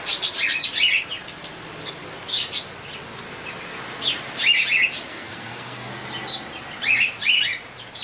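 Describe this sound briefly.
Caged parakeets chirping: many short, high chirps at irregular intervals.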